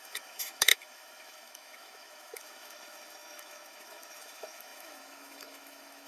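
A handful of light clicks and taps of wooden chopsticks and tableware on a plate and table during a meal, spread out over several seconds, the sharpest knock about half a second in, over quiet room tone.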